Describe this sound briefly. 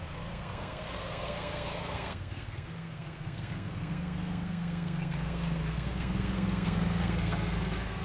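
A motor vehicle engine running nearby as a steady low rumble.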